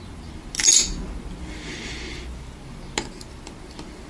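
A hard-drive platter, handled with steel tweezers, gives one sharp metallic clink with a short ring about half a second in as it is set onto the spindle. A few faint light clicks of the tweezers at the hub follow later.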